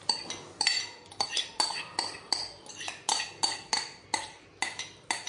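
Rapid metal clinking of a spoon against a bowl and a steel pan, about three clinks a second, each with a short ring, as gram-flour batter is scraped into hot sugar syrup.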